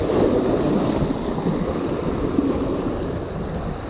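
Sea waves breaking and washing over rocks: an even rush of surf that swells about half a second in and eases a little toward the end.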